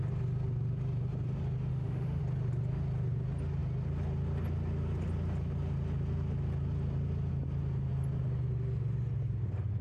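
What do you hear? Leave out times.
Honda Pioneer 1000-5 side-by-side's engine running under load while climbing a steep, rough dirt trail, heard from the driver's seat, its pitch rising and falling with the throttle.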